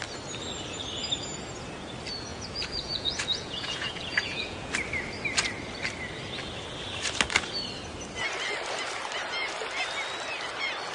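Birds calling in short, high chirps, with scattered sharp clicks, over a steady outdoor hiss. A little over eight seconds in, the hiss changes to a softer background with fainter calls.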